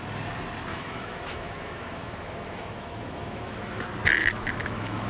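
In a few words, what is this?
car engine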